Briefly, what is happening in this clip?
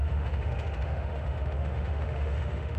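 Ex-Norfolk Southern NYSW diesel freight locomotives idling, a steady low rumble.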